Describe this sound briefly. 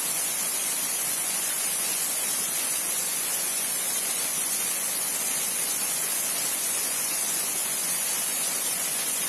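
Heavy rain pouring down steadily on trees and ground, with water streaming off a roof's eave: an even, unbroken hiss.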